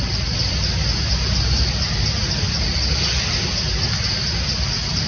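Forest insects calling in a steady, high-pitched chorus that pulses about four times a second, over a low rumble.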